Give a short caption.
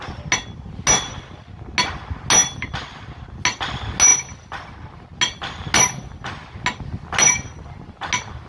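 Hand hammer repeatedly striking the steel front barrel assembly of a 5 kg demolition hammer to knock out a seized part.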